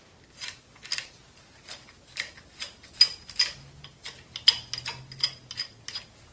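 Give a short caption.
Small metallic clicks and clinks of a T-handle Allen wrench working the Allen screws on a transfer pump's air motor.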